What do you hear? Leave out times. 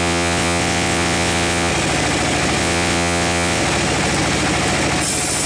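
Band sawmill running steadily as its blade saws through a teak log, a constant machine hum under an even, hissing cutting noise.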